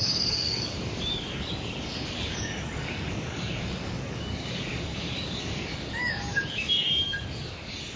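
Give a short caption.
Many high-pitched animal chirps, whistles and short trills over a steady background hiss.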